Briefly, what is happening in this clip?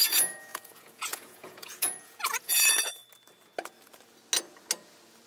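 Steel cheater pipe and breaker bar clanking on the lug-nut socket as they are handled at a truck wheel.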